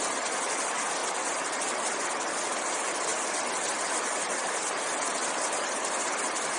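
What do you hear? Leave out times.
Mountain stream rushing over boulders: a steady, unbroken rush of white water.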